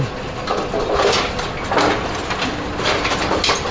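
Brunswick Model A pinsetter running through its cycle: a steady mechanical running noise from the gearbox and rake linkage, with a few sharp metallic clanks, the loudest about halfway in.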